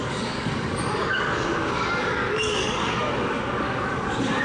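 Girls' basketball play on a hardwood gym floor: the ball being dribbled and sneakers squeaking in short high chirps, with scattered voices from players and spectators in the large hall.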